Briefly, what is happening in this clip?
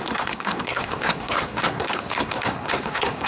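Typing on a computer keyboard.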